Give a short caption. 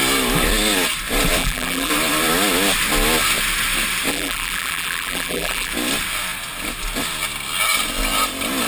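Dirt bike engine heard from on board, revving up and down over and over as the throttle is worked along a rough trail, with occasional knocks from the bike hitting the ground.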